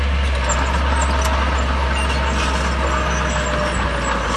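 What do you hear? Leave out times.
Heavy diesel earthmoving machinery running steadily: a low engine drone under a whine that drifts slowly up and down in pitch.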